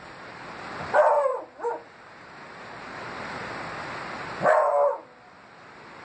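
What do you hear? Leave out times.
Beagle giving alarm barks at an upright vacuum cleaner it takes for an intruder.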